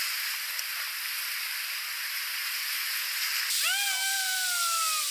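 Rushing whitewater of river rapids, a steady hiss. Nearly four seconds in, the sound cuts, and a single long call slides slowly down in pitch for about a second and a half.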